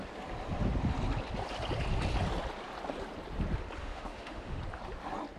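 Wind gusting on the microphone over lapping sea water, with the splash of kayak paddle strokes.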